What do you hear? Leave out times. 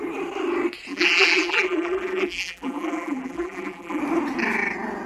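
Four-week-old puppies play-growling as they wrestle.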